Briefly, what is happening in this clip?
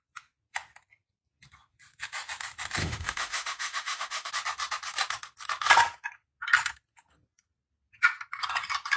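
Velcro-joined plastic toy fruit pieces being handled and cut apart with a plastic toy knife: scattered clicks and taps of hard plastic, with rasping velcro rips.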